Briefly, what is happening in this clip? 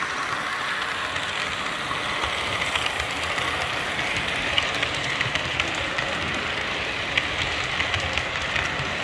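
H0-scale model train running past on model track: a steady rolling rattle of the locomotive and coaches' wheels, with a quick run of small clicks as they cross rail joints and points.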